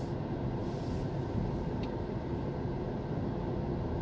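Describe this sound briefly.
A car's engine and road noise heard from inside the cabin, easing to a stop and pulling away again.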